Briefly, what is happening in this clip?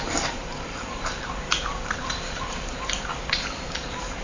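Close-up eating sounds.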